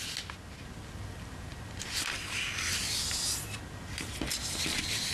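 Sheet of origami paper being folded in half into a triangle and creased by hand: sharp crackles and taps of the paper, with a longer rubbing hiss about two and a half seconds in as fingers run along the fold.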